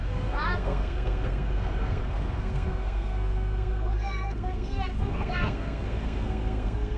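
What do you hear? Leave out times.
A car on the move, with a steady low engine and road rumble, and people's voices heard over it now and then.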